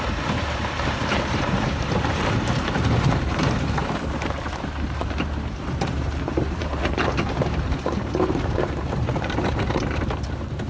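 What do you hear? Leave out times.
Car rolling slowly along a dirt and gravel road: tyres crunching over loose gravel with scattered sharp clicks of stones, over a low steady engine hum.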